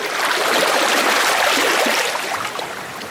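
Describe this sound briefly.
Ocean surf breaking on a beach.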